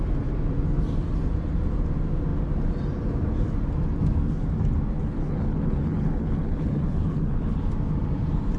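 Steady low rumble of a car driving at road speed, heard from inside the cabin: tyre and engine noise.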